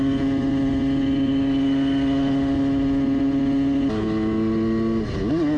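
Simson S51's tuned 85 cc two-stroke single-cylinder engine running at high revs under way. The revs hold steady for about four seconds, dip briefly and pick up again about five seconds in, then climb slowly.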